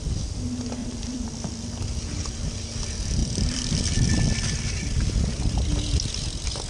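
Cyclocross riders running past on grass, carrying their bikes over the barriers: thudding footsteps and knocks from the bikes, loudest about three and a half seconds in. Wind rumbles on the microphone, and a faint steady low hum sits under it.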